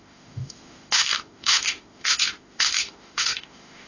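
Finger-pump spray bottle misting, five short spritzes about half a second apart.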